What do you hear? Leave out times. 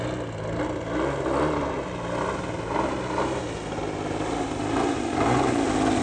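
AJ Laser 123 radio-controlled aerobatic plane's engine and propeller in flight, the pitch repeatedly rising and falling with throttle changes through the maneuvers.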